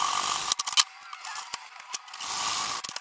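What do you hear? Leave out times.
Bamboo tubes and tools being handled at a plywood workbench.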